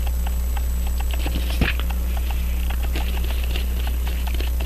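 A pocket watch movement is turned over and clamped back into a metal movement holder, with one sharp click a little before two seconds in. Underneath runs a faint, fast, even ticking of about five ticks a second, over a low steady electrical hum.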